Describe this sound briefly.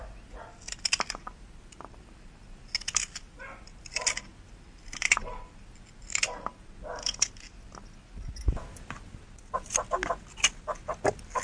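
Kitchen knife slicing through raw lotus root on a cutting board.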